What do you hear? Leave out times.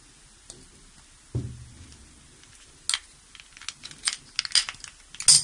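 Plastic Rubik's cube pieces, slippery with soap, clicking and tapping as they are handled and pushed back into the cube.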